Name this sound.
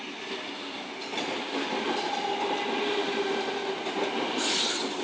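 train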